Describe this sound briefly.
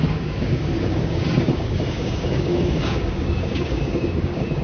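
Railroad cars rolling past in a steady rumble, wheels clicking over rail joints, with a faint high wheel squeal now and then.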